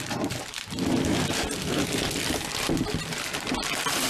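Plastic shrink-wrap film crinkling and crackling as it is pulled off a cardboard laptop box, with a few sharper crackles along the way.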